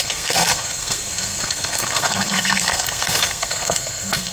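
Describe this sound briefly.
Irregular sharp clicks and knocks, about half a dozen standing out, over a faint steady background.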